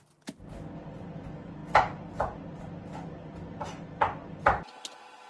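Kitchen knife chopping on a cutting board: a handful of sharp, unevenly spaced knocks between about one and a half and four and a half seconds in, over a steady low background hum.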